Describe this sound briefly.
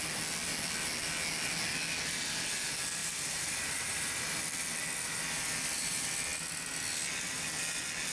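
Electric dog-grooming clippers running with a steady buzz as they blend through the hair of a dog's coat around the head and ear.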